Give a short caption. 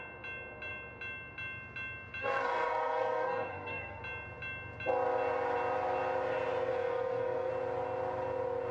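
BNSF diesel freight locomotive's air horn sounding a run of blasts as it approaches a road crossing, the last blast held long.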